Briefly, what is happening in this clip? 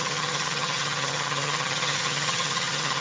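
Home-movie film projector running steadily, with a continuous mechanical whirr and a steady hum that do not change.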